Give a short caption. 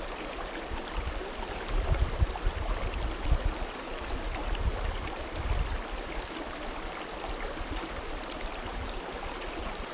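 Mountain stream running over rocks, a steady rushing and babbling of water with irregular low rumbles underneath.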